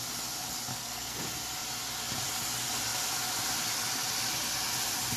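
Water poured from a kettle into a hot aluminium pressure cooker of sautéed rice and broccoli leaves, hissing steadily as it hits the hot pan and rice.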